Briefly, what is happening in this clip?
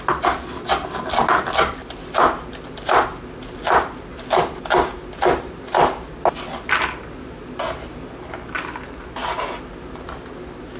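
Kitchen knife chopping vegetables on a wooden cutting board.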